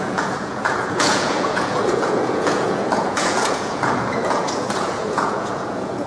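Badminton hall background: a steady murmur with scattered sharp taps and pings, typical of rackets hitting shuttlecocks and shoes on court floors at neighbouring courts.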